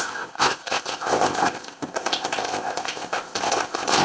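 Clear plastic toy packaging crackling and crinkling in a fast, irregular run of clicks as it is twisted and pulled open by hand, with one louder crack about four seconds in.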